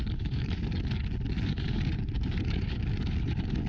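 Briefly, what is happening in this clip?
Powerboat running at speed, heard from a bow-mounted GoPro: a loud, steady rush of wind over the camera with the boat's engine drone underneath, full of small rapid buffets.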